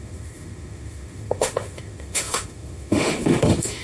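Light clicks and knocks of stamping supplies being handled on a tabletop, a plastic ink pad case among them. There are a few scattered taps after the first second and a closer run of them near the end.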